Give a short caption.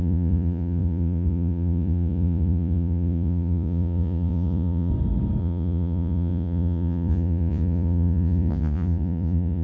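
Airliner jet engines at take-off thrust heard inside the cabin during lift-off and initial climb.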